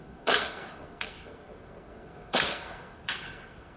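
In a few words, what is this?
airsoft pistol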